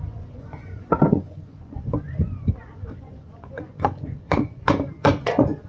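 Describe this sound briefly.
High-speed-steel Kwaiken-Bowie knife chopping into a hand-held wooden stick.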